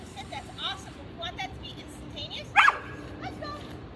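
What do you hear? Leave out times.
A dog barking.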